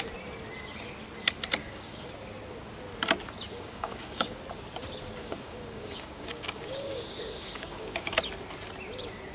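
A knife carving and scraping a notch into a small wooden hearth board on a chopping block, giving sharp clicks in short clusters a few times. Birds chirp in the background, with a pigeon cooing low.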